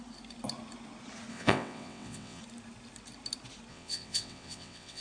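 Small steel parts and a coil spring being fitted into a Smith & Wesson Victory .22 pistol frame by hand: light metallic clicks and taps, with one sharper click about 1.5 s in and a quick run of light clicks near the end.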